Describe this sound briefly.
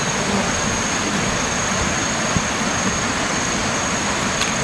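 Insects trilling steadily in one unbroken high-pitched note over a faint even hiss.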